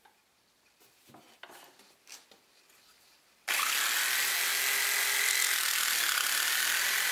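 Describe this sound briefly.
Skil electric jigsaw cutting through a wooden board.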